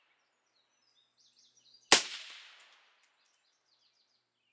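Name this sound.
suppressed rifle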